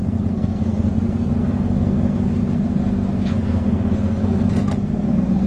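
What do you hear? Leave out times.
Pontiac Firebird's engine running at low revs as the car creeps along.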